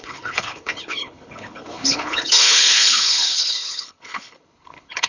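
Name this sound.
circular saw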